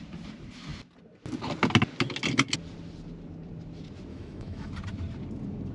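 A quick run of sharp clicks and rattles about one and a half seconds in, then a steady low rumble from the Toyota Corolla Cross.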